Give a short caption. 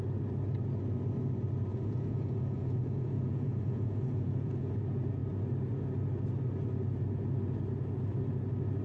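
Steady low drone of an ATR 42-500's twin turboprop engines and propellers, heard inside the cabin in cruise.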